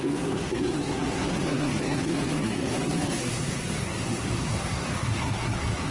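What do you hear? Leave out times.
Double-deck Sydney Trains electric train running along the station platform.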